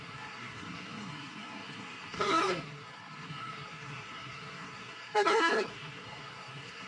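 Bus horn sounded twice in short blasts about three seconds apart, warning the truck ahead that is being overtaken, over the steady drone of the bus's engine and tyres heard from inside the cab.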